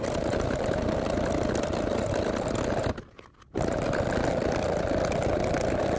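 Electric sewing machine running a single straight stitch through the layered fabric edge of an envelope, stopping for about half a second a little after three seconds in, then stitching on.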